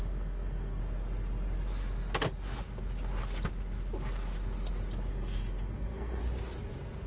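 Car cabin noise while driving: a steady low rumble of road and engine, with a sharp click about two seconds in.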